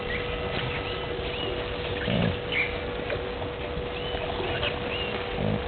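Wild bush sounds: scattered short bird chirps over a steady tone, with one brief low animal call a little before halfway, the loudest sound here.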